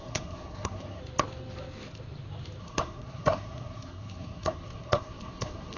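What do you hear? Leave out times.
Knife chopping fruit on a cutting board.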